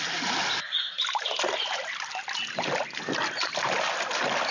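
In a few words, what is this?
water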